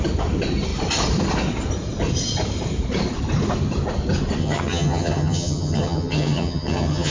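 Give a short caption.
Kansas City Southern de México freight train rolling past: gondola cars clattering over the rail joints with a steady low rumble.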